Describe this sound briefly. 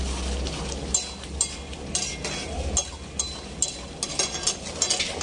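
Karahi curry bubbling and sizzling in a large wok.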